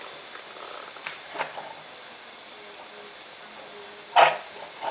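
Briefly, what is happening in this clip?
Hands handling a small model car built on a DVD drive's metal case with CD wheels and stick axles while a rubber band is fitted round the back axle.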